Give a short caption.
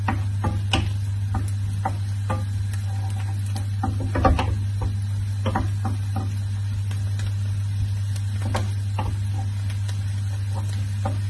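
Wooden spoon stirring chopped onion frying in butter in a non-stick pan, with irregular knocks and scrapes of the spoon against the pan over a steady sizzle. A steady low hum runs underneath.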